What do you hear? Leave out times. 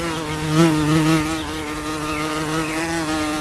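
A flying insect buzzing with a steady, slightly wavering pitch.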